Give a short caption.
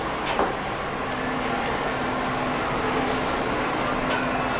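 Steady background noise of a commercial kitchen.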